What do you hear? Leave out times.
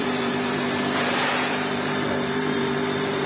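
A 1000 mm automatic knife grinding machine running steadily, with a constant motor hum over a rushing noise.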